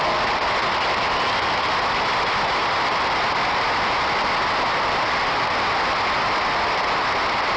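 Large football stadium crowd cheering and applauding, a loud steady wash of noise.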